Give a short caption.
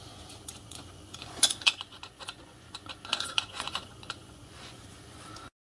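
Small steel parts of a miniature steam locomotive's pony truck clicking and tapping together as they are handled and fitted by hand: irregular light clicks in scattered clusters.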